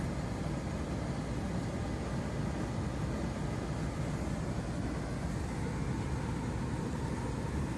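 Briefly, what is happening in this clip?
Steady rumble and hiss of a running engine, even in level throughout.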